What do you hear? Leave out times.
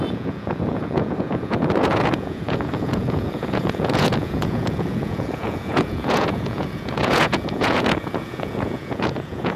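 Wind buffeting the microphone of a phone carried in an open vehicle on the move, over the steady engine and tyre noise of road traffic, with gusts coming and going throughout.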